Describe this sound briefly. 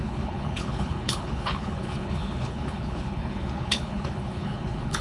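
Close-up mouth sounds of someone eating ripe mango: scattered wet clicks and lip smacks of chewing at irregular intervals, over a steady low hum.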